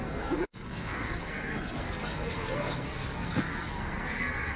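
Crows cawing with small birds chirping, over steady background noise. The sound cuts out completely for an instant just under a second in.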